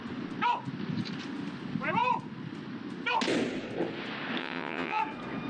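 A single loud ceremonial gun salute shot about three and a half seconds in, ringing out with a long echoing tail, between short shouted military commands.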